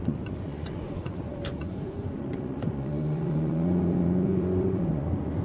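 Jaguar F-Type engine and road noise heard inside the cabin as the car accelerates: the engine note grows louder and rises slightly about two and a half seconds in, then eases off about four and a half seconds in.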